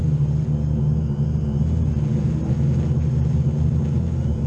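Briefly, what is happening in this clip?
Quadcopter drone's electric motors and propellers humming steadily, heard through the drone's onboard camera.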